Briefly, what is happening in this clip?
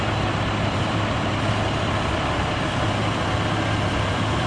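A 2008 International 7500 crane truck's diesel engine runs at raised speed with a steady high whine from the hydraulics while the National crane boom is worked.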